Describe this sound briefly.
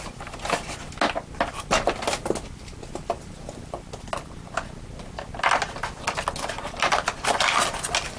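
Hands handling a foam RC airplane fuselage and its wiring.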